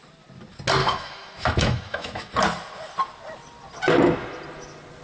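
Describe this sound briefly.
Wooden knocks and clatters of someone rummaging through a cupboard, a string of separate bumps.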